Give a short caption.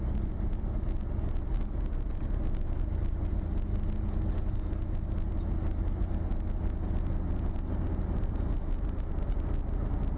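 A vehicle's engine and exhaust running steadily while driving slowly, with a loud low rumble heard from inside the cab. The engine note shifts a few times with speed.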